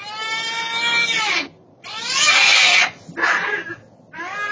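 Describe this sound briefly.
Cats yowling in a fight between a small domestic cat and a bobcat.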